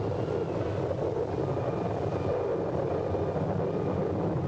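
Tornado roar: a steady, dense rushing wind noise that keeps on at one level, with faint whistling tones above it.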